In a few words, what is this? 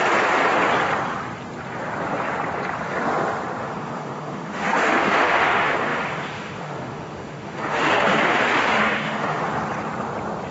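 waves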